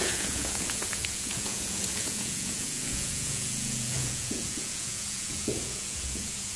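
Steady hiss of air seeping into the opened vacuum-sealed plastic as a compressed spring mattress expands, fading slightly, with a few faint crinkles of plastic.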